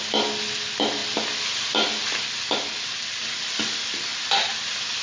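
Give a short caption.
Shrimp, diced carrot and sambal belacan sizzling in a hot wok while a metal spatula stirs them.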